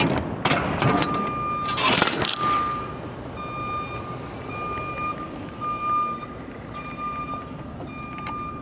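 A truck's reversing alarm beeping at one steady pitch, about once a second, over a running truck. A short loud hiss of air comes about one and a half seconds in.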